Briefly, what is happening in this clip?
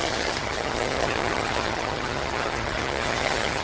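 Surf washing and breaking over jetty rocks, a steady rushing of water, with wind rumbling on the microphone.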